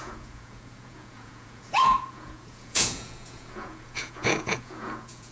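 A Siberian Husky puppy gives one sharp, loud bark about one and a half seconds in. About a second later comes a sharp clatter, then a few quick knocks and faint ticks.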